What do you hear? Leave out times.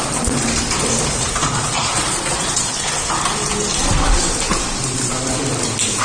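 Water drops pattering in a wet cave, many small irregular taps over a steady hiss.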